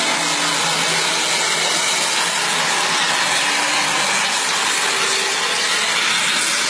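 Engine of a model jet aircraft running loudly and steadily, a broad even hiss, as the jet hangs nose-up in a low hover.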